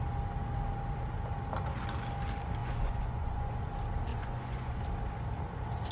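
A steady low background hum with a thin, constant tone in it, and a few faint soft clicks.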